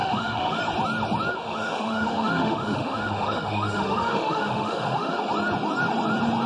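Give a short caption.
Ambulance siren yelping in a fast, evenly repeating rise and fall, over the dense din of a large crowd.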